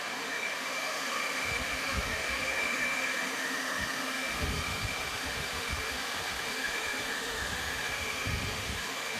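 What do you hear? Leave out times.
Handheld hair dryer running steadily.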